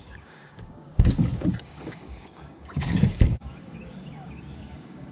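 Two loud bumps with rustling, about a second and a half and about two and a half seconds in, then a faint steady hiss.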